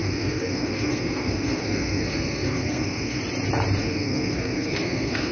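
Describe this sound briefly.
Steady low hiss and hum, with a few light clicks and knocks of a wooden spoon against a frying pan as the food is stirred.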